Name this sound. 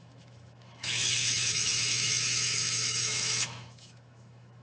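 electric screwdriver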